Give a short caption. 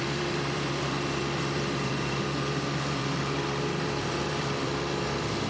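Engine of a Truxor amphibious weed cutter running steadily at constant speed.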